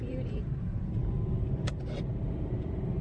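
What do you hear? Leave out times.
Road noise inside a moving car's cabin.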